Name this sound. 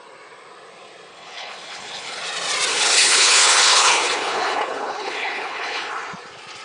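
jet engine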